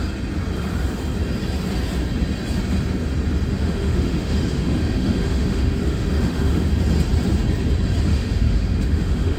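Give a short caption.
Loaded open-top municipal waste cars of a freight trash train rolling past at trackside: a loud, steady rumble of steel wheels on rail.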